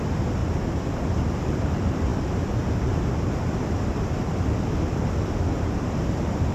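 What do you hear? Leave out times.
Steady rush of water from the Ras el Ma spring pouring into the Fouara river.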